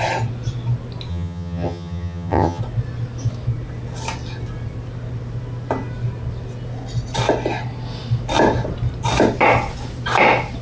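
Kitchen knife cutting on a wooden cutting board: scattered single knocks while dicing an onion, then a quicker run of cuts in the last few seconds as a red bell pepper is sliced into strips.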